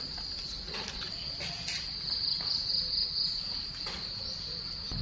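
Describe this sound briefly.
Steady high-pitched insect trilling that swells into pulsing stretches now and then, with scattered short clicks and crunches from macaques biting and gnawing grilled corn on the cob.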